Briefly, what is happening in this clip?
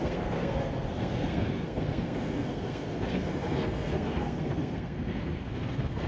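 Passenger train running at speed, heard from beside the carriage: a steady rumble and rush of wheels on rail, with the clickety-clack of the wheels passing over rail joints.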